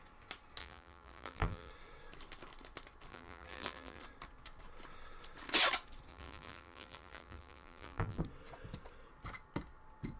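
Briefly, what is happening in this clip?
Hands handling plastic trading-card cases and packaging: scattered light clicks and knocks.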